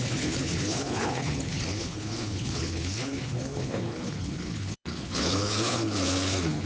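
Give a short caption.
Performance car engines rumbling and revving as cars pull away.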